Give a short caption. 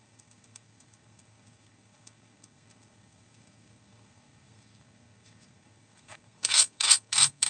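Copper-tipped billet blows on a Keokuk chert preform.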